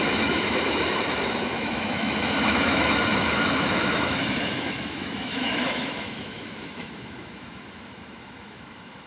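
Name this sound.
train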